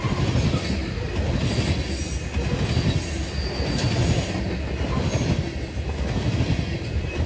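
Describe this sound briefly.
Freight train of tank cars rolling past close by.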